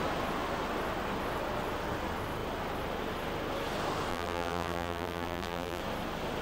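Steady low engine rumble under an even wash of outdoor background noise.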